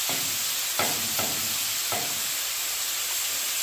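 Diced chicken sizzling on the hot steel plate of a Pit Boss flat-top griddle, with spatulas scraping and turning it in about five short strokes; the loudest comes near the end.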